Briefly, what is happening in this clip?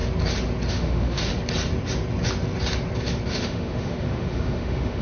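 Kitten scratching and digging in granular cat litter in an aluminium foil pan.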